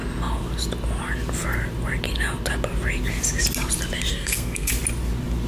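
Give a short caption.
A person whispering throughout, with a few light clicks scattered among the words.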